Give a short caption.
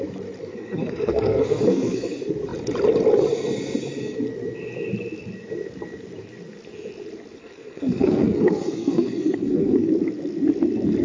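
Scuba diver breathing through a regulator underwater: repeated hissing inhalations alternating with bursts of gurgling exhaled bubbles, several breaths over the stretch.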